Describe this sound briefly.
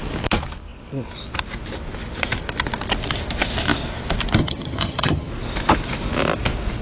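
Hard plastic interior door trim on a Nissan Murano's driver door being handled and pried loose: scattered small clicks and snaps throughout.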